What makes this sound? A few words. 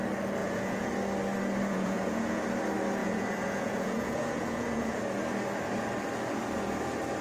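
vacuum cleaner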